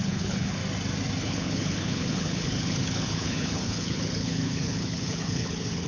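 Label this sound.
motor vehicle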